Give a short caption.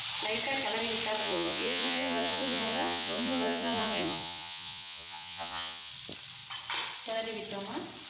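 Onions, tomatoes and green chillies sizzling in hot oil in a non-stick kadai while a wooden spatula stirs and scrapes them.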